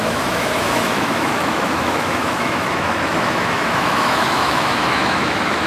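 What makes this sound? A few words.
traffic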